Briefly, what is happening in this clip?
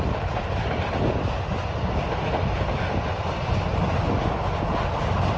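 TasRail DQ-class diesel-electric locomotive hauling a train of hopper wagons.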